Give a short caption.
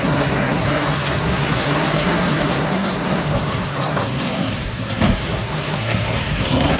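A tracked hydraulic excavator demolishing a building with its grapple claw: the engine running under a continuous crunching and splintering of wood and plaster, with debris pouring down.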